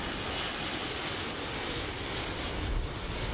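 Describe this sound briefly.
Airbus A400M's four turboprop engines, with their eight-bladed propellers, droning on landing approach.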